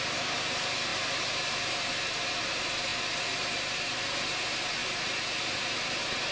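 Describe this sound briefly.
Steam locomotive standing still, hissing steadily with escaping steam.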